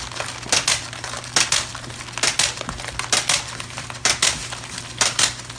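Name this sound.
spinning turntable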